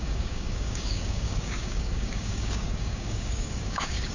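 Outdoor ambience: a steady low rumble with a few faint, high bird chirps, and a single short click near the end.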